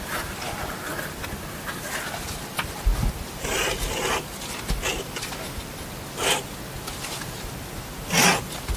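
Hand knife drawn through leather along a paper template, making faint scraping cuts: a longer stroke about four seconds in, a short one later, and the loudest near the end.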